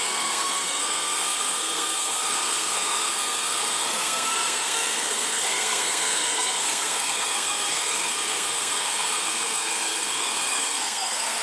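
Electric drill running steadily, spinning a 16-gauge galvanized steel wire as it is drawn through a 1/16-inch hole in a wood block to straighten it. This is the last straightening pass after the wire has been heat treated and quenched. The motor's whine wavers slightly, then falls in pitch near the end.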